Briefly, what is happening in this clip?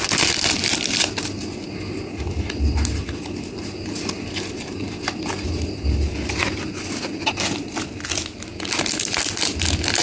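Clear plastic packaging sleeves of stickers and note pads crinkling and rustling as they are handled, in uneven bursts.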